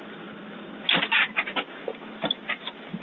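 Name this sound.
doorbell camera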